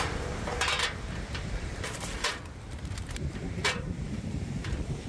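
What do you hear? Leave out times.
A few clanks of a stainless steel grate and charcoal briquettes being set into a metal grill box.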